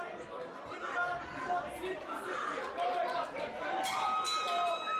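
Boxing crowd shouting and chattering, many voices overlapping, with one voice holding a long shout about four seconds in.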